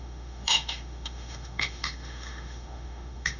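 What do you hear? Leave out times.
A fork clinking and tapping against a plate a few times while eating.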